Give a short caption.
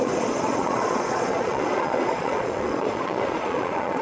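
Okuizumo Orochi passenger train running along the track: a steady rumble of wheels on rail.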